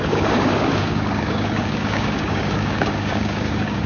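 A small boat engine running steadily, its low tone shifting just before the end, under water trickling and splashing as wet jellyfish are handled.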